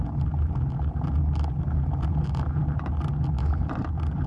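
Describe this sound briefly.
Road bike riding on a paved road, with a deep steady rumble of wind buffeting and road vibration on the bike-mounted camera's microphone. Frequent small ticks and rattles are scattered through it.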